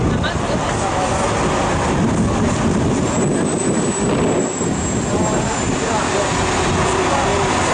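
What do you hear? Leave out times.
Wind rumbling on the microphone over outdoor background noise, with voices of people nearby.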